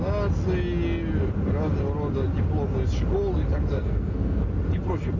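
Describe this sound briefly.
Steady low drone of road and engine noise inside a car's cabin at highway speed.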